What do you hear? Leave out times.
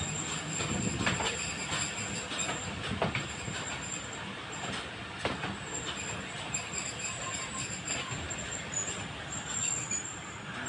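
Passenger train coach rolling slowly along the track as it slows on arrival, heard from its open doorway.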